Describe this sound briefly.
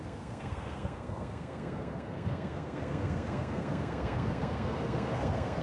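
Crowded pedestrian street ambience.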